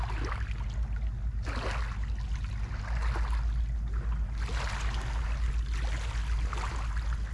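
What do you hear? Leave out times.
Small waves lapping and washing over a pebble shoreline.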